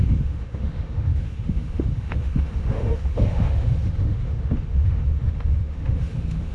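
Wind buffeting the microphone of a camera on a moving mountain bike, a steady low rumble, with scattered clicks and rattles from the bike and its tyres on the dirt trail.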